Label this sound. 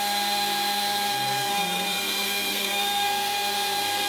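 air sander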